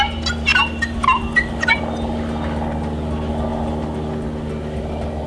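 Wet melamine sponge (Mr. Clean Magic Eraser) squeaking in quick strokes against windshield glass, stopping about two seconds in. The squeak is the sound of the glass coming squeaky clean as the eraser works it. A steady low hum runs underneath.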